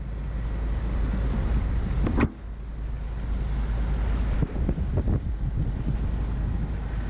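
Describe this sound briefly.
Wind buffeting the camera's microphone: a loud, low rumble that rises and falls in gusts, with a couple of brief knocks.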